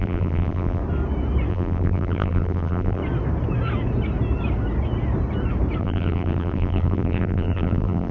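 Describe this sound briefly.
Many birds calling over and over, with short irregular calls, above a steady low rumble.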